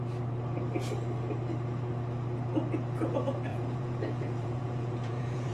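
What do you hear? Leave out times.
Steady low hum in a small room.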